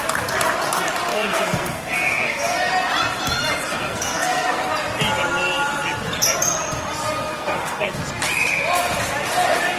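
A volleyball knocking as it bounces on a wooden sports-hall floor, amid players' calls and shouts that echo around the hall.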